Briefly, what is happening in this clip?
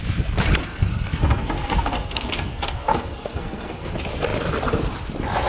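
Mountain bike descending a dirt trail: wind buffeting a bike-mounted camera's microphone over the rumble of the tyres on the ground, with frequent clicks and rattles from the bike.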